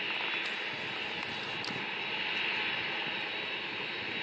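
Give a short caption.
Airbus A380-800 taxiing with its four turbofan engines running.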